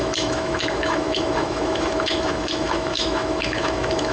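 Mouth sounds of chewing a raw coconut worm (palm weevil larva) with its tough, chewy skin: soft, irregular wet clicks and smacks, a few a second.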